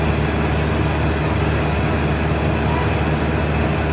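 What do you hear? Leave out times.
Steady low hum with an even hiss, like a distant engine or machine running, with no distinct events.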